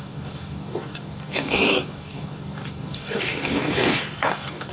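Slurping and chewing spicy tteokbokki noodles: two noisy slurps, the second one longer, and a sharp click about four seconds in.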